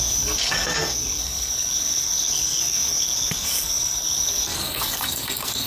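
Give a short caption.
Small electric motor of a homemade toy concrete mixer running with a steady high-pitched whine over a low hum, with a few light clicks.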